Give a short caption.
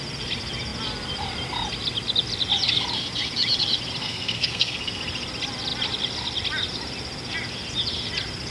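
Wild birds chirping and calling in a busy morning chorus over a steady high-pitched hum.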